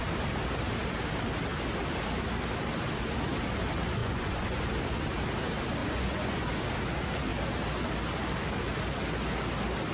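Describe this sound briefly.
Shallow rocky stream rushing over boulders and small cascades: a steady, even rush of water.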